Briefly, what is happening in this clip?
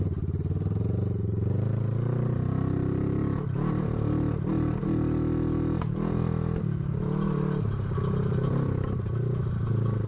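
1974 Honda CB360's air-cooled parallel-twin engine running under load while being ridden over rough ground, its pitch rising and falling with the throttle, with a few knocks and rattles over the engine. Running without its airbox, it won't rev out.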